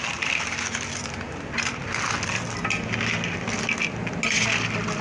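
Cooked cockle and crab shells clattering and scraping against each other and the metal wok as the heaped seafood is stirred and turned over, in irregular bursts of clicks and rustling.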